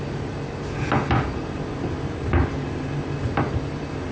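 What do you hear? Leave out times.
Large kitchen knife chopping down through a block of unthawed, still-frozen pork belly and striking a wooden cutting board.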